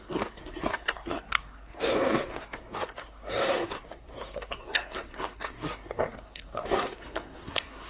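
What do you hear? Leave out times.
Close-miked eating of thick sauced noodles: wet chewing and smacking throughout.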